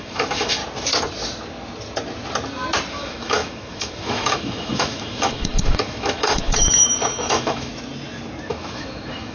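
Irregular plastic and metal clicks and snaps as the frame and panel of a disassembled LED TV are handled and worked apart by hand. They are busiest about two-thirds of the way through, with a brief ringing tone among them.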